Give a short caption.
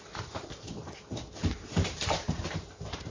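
English Springer Spaniel puppies playing on a wooden floor: scattered thumps, knocks and scuffles of paws and bodies.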